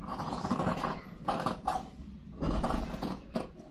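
Tailor's shears cutting through cloth along a chalk line, the blades scraping through the fabric in two stretches with a short pause about two seconds in, and a sharp click of the blades now and then.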